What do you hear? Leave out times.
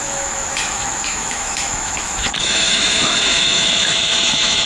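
Tropical forest insects: a steady high-pitched insect drone throughout.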